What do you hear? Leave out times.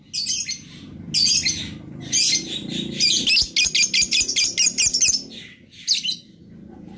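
Lovebird singing in bursts of shrill, high chirps.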